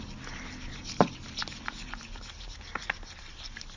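Wooden stirring stick working shaving cream into slime in a small plastic cup: faint scrapes and a few light clicks of the stick against the cup, one sharper click about a second in.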